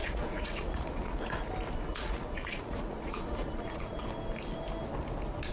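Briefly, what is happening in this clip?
Close-miked chewing of food, with irregular sharp wet clicks and smacks of the mouth scattered through it.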